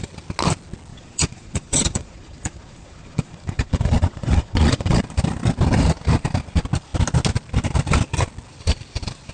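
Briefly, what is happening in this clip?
Rain falling, heard as an irregular patter of close drops ticking and clicking.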